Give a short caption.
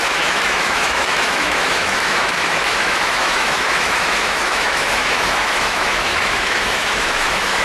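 Concert hall audience applauding.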